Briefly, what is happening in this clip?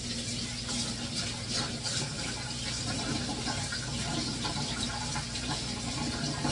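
Kitchen sink tap running while sticky bread dough is rinsed off hands, water splashing into the sink.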